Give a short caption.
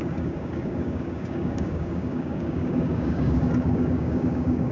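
Intercity coach's engine and road noise heard from inside the passenger cabin while cruising, a steady low drone.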